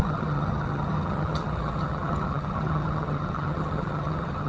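Steady low drone of a ship's machinery heard on the open deck, with a faint click about one and a half seconds in.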